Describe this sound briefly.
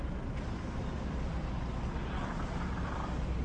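Wind buffeting the microphone with a steady low rumble, mixed with city street traffic noise.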